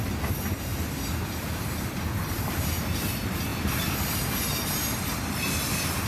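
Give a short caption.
Freight train cars rolling past with steady wheel-on-rail noise.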